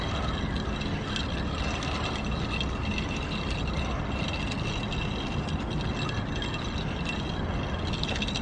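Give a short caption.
A spinning reel being cranked under load as a hooked porgy is reeled in, over steady outdoor background noise and faint distant voices.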